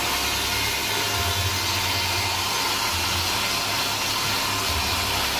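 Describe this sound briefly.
Sawmill band saw running and cutting a slab off a large hardwood log, a steady mechanical hiss and whir of the blade through the wood.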